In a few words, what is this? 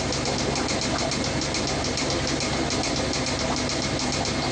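motor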